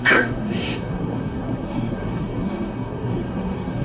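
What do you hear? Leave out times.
Marker pen squeaking on a whiteboard in many short strokes as a heading is written, faint.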